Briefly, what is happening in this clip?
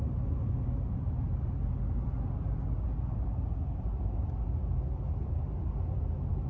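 Steady low road and engine rumble of a moving car, heard from inside the cabin.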